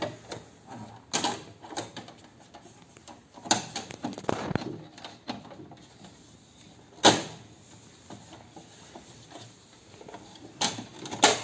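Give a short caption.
Plastic side cover of a Ricoh MP 5002 copier being handled and fitted back into place: scattered clicks and knocks.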